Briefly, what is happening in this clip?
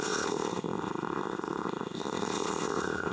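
Long-haired grey tabby cat purring steadily.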